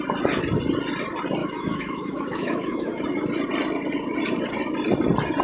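KTM Duke 250's single-cylinder engine running steadily on a rough, rocky road, with a few knocks and rattles from the bike jolting over it.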